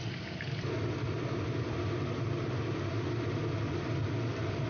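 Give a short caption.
Food sizzling as it fries in oil in a non-stick pan, stirred with a wooden spatula, over a steady low hum.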